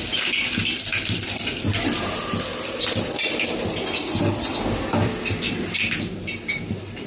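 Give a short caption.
Curry leaves and cumin seeds sizzling in hot oil in a small pan for a tempering, a steady hiss with scattered sharp crackles.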